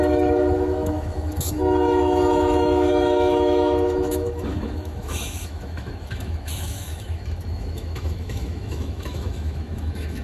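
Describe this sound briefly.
Buffalo & Pittsburgh EMD GP40-3 diesel locomotives passing close with a deep engine rumble.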